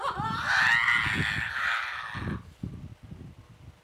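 A woman screaming in distress: one long, high-pitched wail that rises at the start, is held for about two and a half seconds, then dies away.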